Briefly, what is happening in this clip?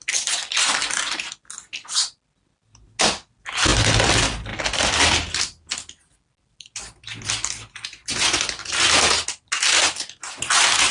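Plastic courier mailer bag crinkling and being cut and torn open, in a series of rustling bursts with short pauses between them and a few soft thumps as it is handled.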